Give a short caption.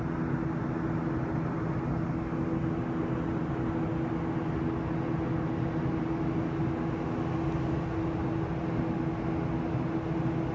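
Cabin noise of a Boeing 737-800 airliner in flight: the steady roar of its CFM56 turbofan engines and rushing air, with two steady low hums running through it.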